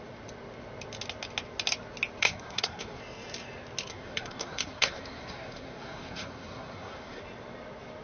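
Light clicks and taps from woofer parts being handled and fitted: a new spider pressed into a speaker basket and a paper cone set in place for a dry run. The clicks come in an irregular scatter over about four seconds, the sharpest two near the middle and about four and a half seconds in, and then they stop.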